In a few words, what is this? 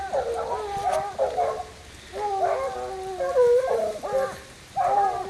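dog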